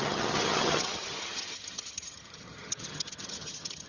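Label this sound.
sea surf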